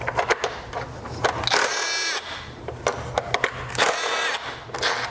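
Cordless Milwaukee Fuel power tool spinning out the two 8 mm bolts that hold the coolant pressure tank: two short motor whines, each rising in pitch as it spins up, about one and a half seconds in and again about four seconds in, with light clicks of the socket and tool handling around them.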